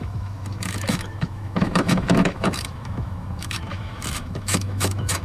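A 10mm socket turning a tail-light retaining nut: irregular metallic clicks and rattles, in clusters about a half and one and a half seconds in and again near the end, over a steady low hum.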